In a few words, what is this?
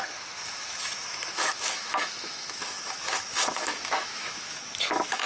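wood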